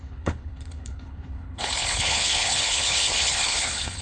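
A socket ratchet spun fast: a dense run of clicks that starts suddenly about two seconds in and lasts about two seconds, on a spark plug socket. A single knock comes shortly before it.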